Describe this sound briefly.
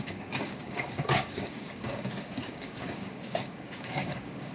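Packaging being handled: plastic wrap and air-column cushioning crinkling and cardboard boxes rustling, with scattered knocks of cardboard set down on a wooden desk.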